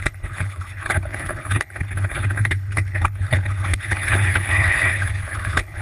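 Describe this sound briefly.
Tricycle riding over a muddy, bumpy path, heard from a camera mounted low on the frame.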